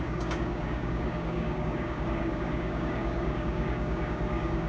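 Siemens E.CAM gamma camera's motorised gantry running with a steady hum as the detector heads drive out to the collimator-change position, with a faint click about half a second in.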